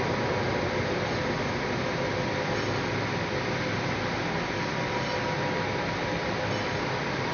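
Steady industrial machinery drone with a faint, thin, constant whine over it, unchanging throughout.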